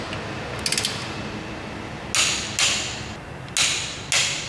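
Wrench tightening cylinder head bolts on a VW/Audi 1.8L turbo engine in the first pass to 30 ft-lb. A short run of rapid ratchet clicks comes about a second in, then four single sharp metallic clicks in two pairs in the second half.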